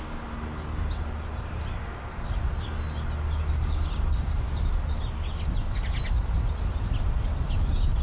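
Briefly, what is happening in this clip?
Small birds chirping: many short, high calls repeating throughout.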